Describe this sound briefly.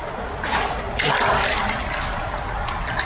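A hooked fish on the line being dipped and swished in shallow river water to rinse off mud.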